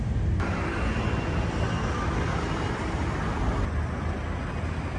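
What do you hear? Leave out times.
City road traffic.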